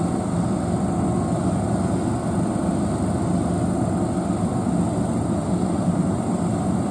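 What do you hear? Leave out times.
Steady rumble and hum of a Keihan electric commuter train at a station platform, even throughout, with no passing surge or braking squeal.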